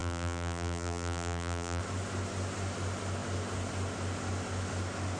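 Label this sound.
boat engine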